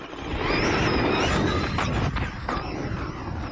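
Radio-controlled truck driving close past at speed over the dirt, its motor and tyres swelling to a peak about half a second in and fading away, followed by a few sharp knocks.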